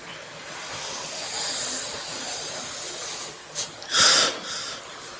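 A reciter's deep breath drawn in close to a microphone about four seconds in, over faint hiss, in a pause between recited verses.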